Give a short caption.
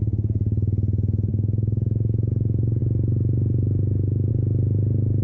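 Yamaha MT-15's single-cylinder engine running through an Akrapovic exhaust, cruising steadily on the move.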